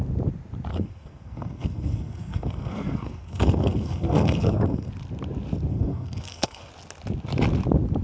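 Wind buffeting a phone's microphone in uneven gusts, mixed with rustling of dry scrub close by; a single sharp click comes about six and a half seconds in.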